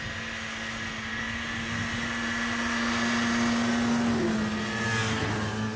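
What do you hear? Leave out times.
Two snowmobile engines running at speed, growing louder as the sleds approach.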